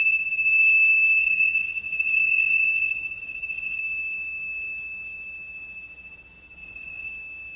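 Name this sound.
bell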